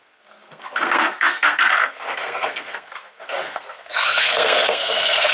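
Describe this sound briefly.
Cordless drill spinning a drum drain auger while its cable is fed into the drain. The cable rattles and clicks through short, stop-start runs.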